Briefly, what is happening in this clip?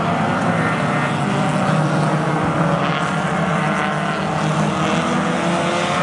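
A pack of race cars running together through a corner, many engines overlapping at once with their notes rising and falling.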